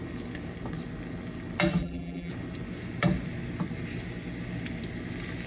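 Tofu cubes sizzling in oil in a nonstick frying pan as a wooden spoon stirs them, with two sharp knocks about one and a half seconds in and again a second and a half later, the spoon striking the pan.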